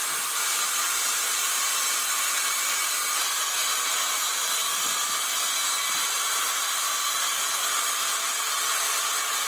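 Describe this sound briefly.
Corded circular saw running steadily as it rips a wooden plank lengthwise.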